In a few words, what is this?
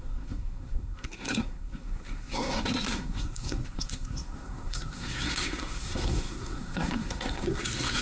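water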